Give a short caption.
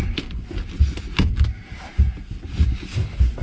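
Irregular knocks, thumps and scrapes of hands working in a tight space beside a plastic RV toilet, pulling a piece of old carpet loose from against a wood panel.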